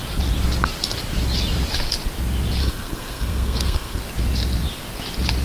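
Footsteps through forest undergrowth, leaves and brush rustling and crackling irregularly as a hiker pushes along a ridge, with a low rumble of camera handling. A sharp click stands out about a second in.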